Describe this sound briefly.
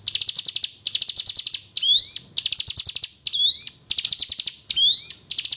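Ciblek gunung (hill prinia) singing over and over.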